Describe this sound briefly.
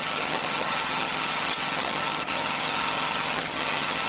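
Small petrol engine running steadily as it drives a homemade vertical wood splitter.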